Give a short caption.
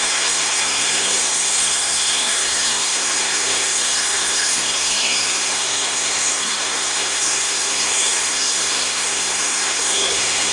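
Evolution Rage 5-S table saw running, its blade cutting a kerf through the wooden base and zero-clearance plate of a crosscut sled as the sled is pushed through; a steady, even sawing noise.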